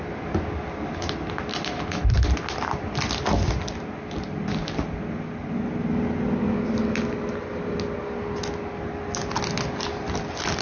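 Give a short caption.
Clear plastic comic book bags crinkling and rustling in scattered bursts of sharp clicks as bagged comics are handled and swapped. Underneath, a faint steady hum.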